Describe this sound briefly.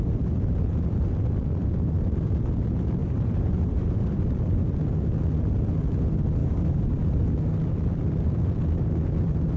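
Sport motorcycle held at steady high speed on the highway: a loud, even engine drone under a thick rushing noise.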